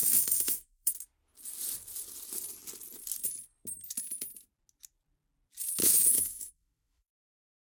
Playing and dropping Coins
Dropping small and large amounts of coins into a pile of coins.
dime, coin, money, coins, cents, dollar